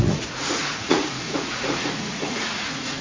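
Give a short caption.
Bristle brush stroked through a Dalmatian's short coat.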